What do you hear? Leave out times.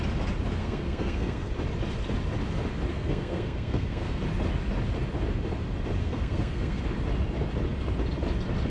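Freight train of open-top coal hopper cars rolling past, steel wheels running steadily on the rails with a low, even noise.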